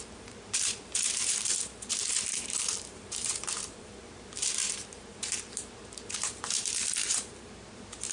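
Small plastic bags of round diamond-painting drills crinkling as they are picked up and shuffled by hand, in short irregular bursts with quiet gaps between.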